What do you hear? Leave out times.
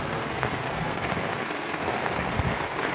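Heavy rain falling steadily on a waterlogged field and its flooded furrows, a continuous even hiss, with a few soft low thumps here and there.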